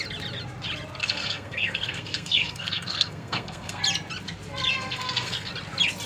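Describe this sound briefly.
Small cage birds chirping, short high calls repeating and overlapping throughout.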